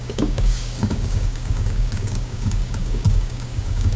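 Typing on a computer keyboard: a run of soft, quick key clicks, with one louder keystroke a little after three seconds.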